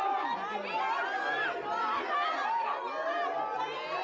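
A crowd of people all talking at once, many voices overlapping in a steady hubbub of chatter.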